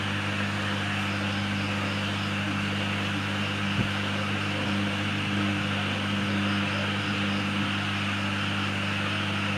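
Steady electrical hum with a hiss above it, unchanging throughout, and one small click about four seconds in.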